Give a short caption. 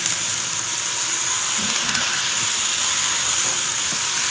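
Toy train running around its plastic track: a steady, hissy rattle of the little motor and wheels, with a few soft knocks.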